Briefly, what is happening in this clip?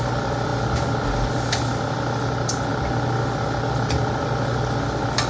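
A low, steady hum with a few faint, scattered clicks.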